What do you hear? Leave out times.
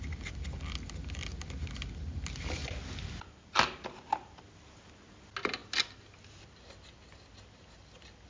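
Motorcycle parts being handled and fitted by hand.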